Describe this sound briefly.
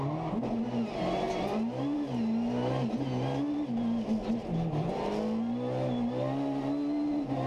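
Peugeot 306 Maxi kit car's 2.0-litre four-cylinder engine heard from inside the cabin, revving hard and climbing through the upshifts.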